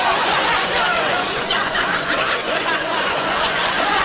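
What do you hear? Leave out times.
Studio audience laughing, many people at once in a long, steady wave of laughter.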